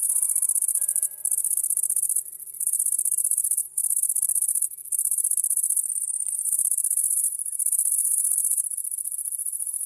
Soundscapes > Nature
orthoptères CloseUp
(Loud) close up of a bunch of orthoptera - crickets, cicadas, grillons... - singing in a hedge, 8PM, june 2025, Bourgogne. A few birds in the background.